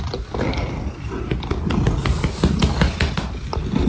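A domestic cat purring faintly, with a scatter of light clicks in the second half.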